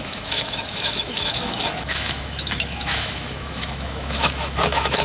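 Scattered light scraping and clicking as small fish are scaled and cut against a boti, a curved blade set upright in a wooden block, with a few sharper clicks near the end.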